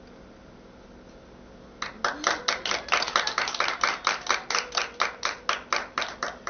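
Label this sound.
clapping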